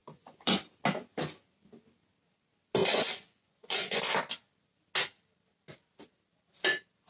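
Spoon and plate clinking and scraping against a frying pan as food is dished onto a plate: a run of irregular knocks and clinks, with two longer scrapes in the middle.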